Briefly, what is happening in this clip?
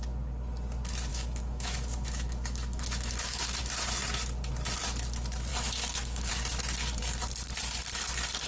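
Clear plastic wrapping being torn and peeled off a hard harmonica case, crinkling and crackling in irregular bursts, with a few loud sharp clicks along the way.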